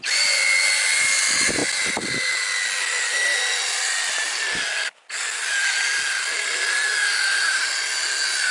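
Cordless drill spinning a foam polishing pad on a plastic taillight lens, its motor whining in two runs with a short stop just before five seconds in. In the second run the whine sits a little lower and sags toward the end, as the drill's battery is getting low.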